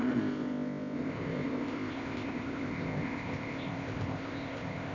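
Class 170 Turbostar diesel multiple unit's underfloor diesel engines running under power, the engine note stepping up in pitch about a second in and then holding steady as the train gets moving.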